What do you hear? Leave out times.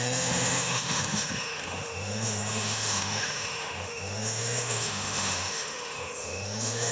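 Gasoline brush cutter running with a metal blade, cutting grass and weeds.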